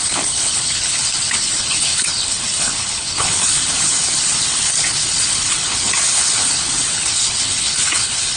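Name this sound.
rice stalks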